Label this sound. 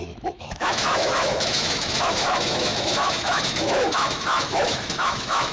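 dog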